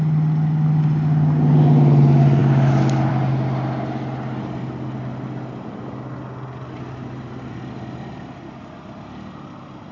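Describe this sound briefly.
Side-by-side utility vehicle's engine starting and running as it drives off.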